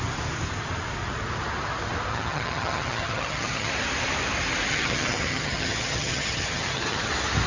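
Wind buffeting a handheld phone's microphone outdoors in a snowstorm: a steady rushing hiss with an uneven low rumble.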